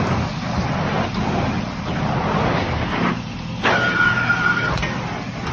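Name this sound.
carpet cleaner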